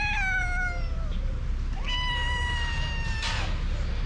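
Hungry cats meowing for food: three long, drawn-out meows, each falling slightly in pitch, the third starting near the end.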